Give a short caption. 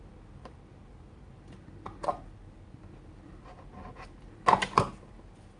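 Small clicks and taps from handling a plastic glue bottle and paper pieces on a cutting mat, with fingernails on plastic and card.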